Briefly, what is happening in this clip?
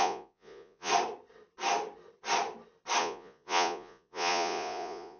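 A lifter's forceful breathing during a heavy bench-press set of 138 kg.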